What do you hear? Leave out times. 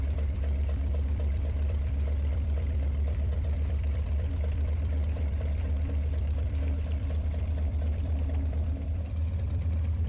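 An aerobatic monoplane's radial piston engine running steadily at idle just after starting, its propeller turning, with a strong low hum throughout.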